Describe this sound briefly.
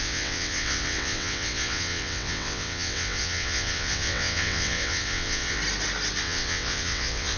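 Mini Pupper quadruped robot walking on a hard floor.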